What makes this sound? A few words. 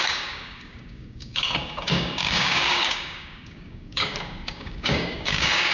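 impact wrench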